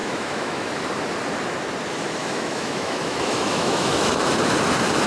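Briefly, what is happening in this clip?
Surf breaking on a sand beach.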